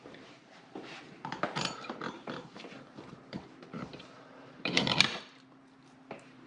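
Small metal lock parts handled and set against a steel safe door: scattered light clinks and knocks, with one louder clack about five seconds in.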